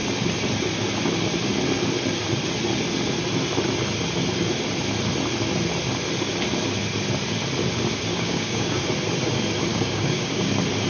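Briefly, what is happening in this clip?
Bath tap running, water pouring steadily into a filling bathtub: a continuous, even, deep rush.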